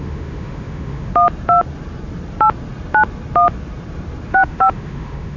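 Touch-tone telephone keypad dialing a number: seven short two-note beeps, unevenly spaced, starting about a second in.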